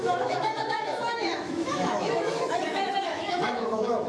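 Several people talking over one another: overlapping chatter in Spanish with no single voice standing out.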